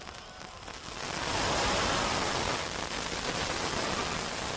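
A loud, distorted wall of noise with no clear voice or tune: the soundtracks of many stacked, sped-up copies of a video playing at once, clipped into a steady hiss.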